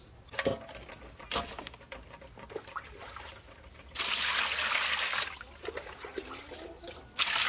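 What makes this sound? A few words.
water splashing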